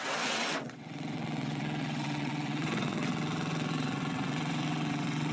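A short burst of rushing noise at the start, then a small three-wheeled cargo vehicle's engine running steadily at an even pitch as it drives off.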